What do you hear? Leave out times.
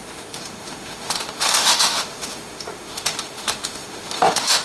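V-Cube 7 (7x7x7 plastic puzzle cube) being turned by hand: runs of quick plastic clicking and clacking as its layers are twisted, broken by short pauses.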